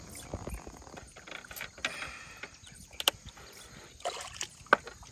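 Water lapping against a small boat's hull, with a few sharp clicks and knocks; the sharpest comes about four and a half seconds in.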